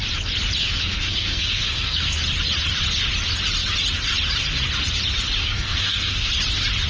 großbeeren, heinersdorf: mauerweg - borderline: berlin wall trail
elder tree attracting various birds (more and more and more)
borderline: october 1, 2011